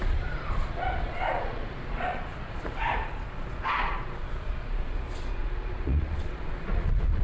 Cuenca, Cuenca, España - #SoundwalkingCuenca 2015-11-27 A soundwalk through the San Antón Quarter, Cuenca, Spain
A soundwalk through the San Antón quarter, Cuenca, Spain.
Luhd binaural microphones -> Sony PCM-D100.